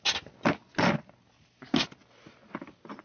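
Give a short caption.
Hand tools and small metal burner parts clicking, snipping and scraping at irregular intervals while a butane stove burner is taken apart.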